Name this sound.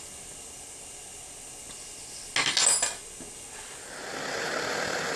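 camping stove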